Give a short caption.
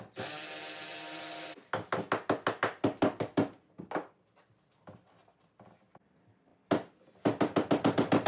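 Cordless power tool working on a transaxle case.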